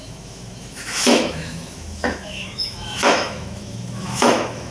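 Meat cleaver chopping down onto a cutting board: three hard chops about a second apart, with a lighter chop between the first two.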